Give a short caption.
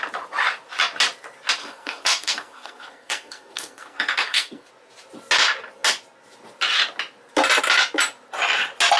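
Glass jars and their lids clinking and knocking as they are lifted and set down on a granite countertop. Several stretches of a cloth rubbing over the stone surface come in between.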